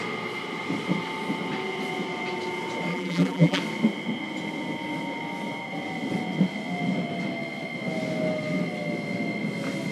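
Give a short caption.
JR Kyushu 303 series electric train heard from inside its motor car, slowing into a station.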